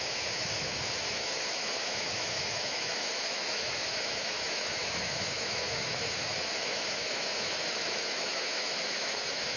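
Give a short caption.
Jorge Super Gold ground fountain firework (Vulkan) burning, a steady loud rushing hiss as it sprays gold sparks.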